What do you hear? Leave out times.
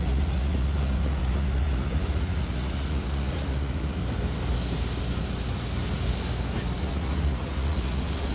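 Diesel engine of a tracked, high-rail rail-threading machine running steadily.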